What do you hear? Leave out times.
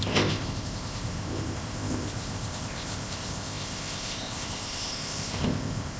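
Steady outdoor background noise with a low rumble, broken by a few short sharp clacks.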